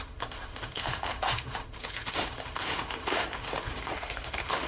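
Foil trading-card pack wrapper crinkling and tearing as it is pulled open by hand, in irregular crackles that are a little louder about a half, one, three and four seconds in.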